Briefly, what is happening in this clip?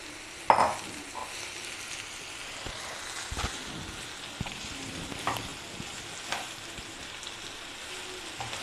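Freshly added sliced button mushrooms sizzling in ghee in a frying pan over a high gas flame, with a spatula stirring and scraping the pan.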